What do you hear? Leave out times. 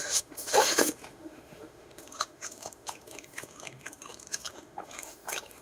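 Close-miked mouth sounds of a person eating chicken gulai and rice by hand: wet chewing, lip smacks and small crunches throughout.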